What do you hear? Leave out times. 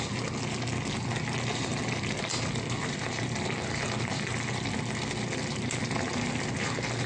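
Cream sauce bubbling at a simmer in a cast-iron skillet as it reduces, a faint steady sound.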